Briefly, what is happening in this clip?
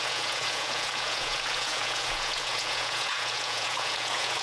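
Chickpeas and diced root vegetables sizzling steadily as they fry in coconut oil and curry in a pot, stirred now and then with a wooden spatula.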